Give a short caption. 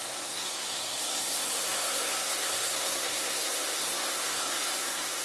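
Belt grinder running with a steady motor hum and belt hiss.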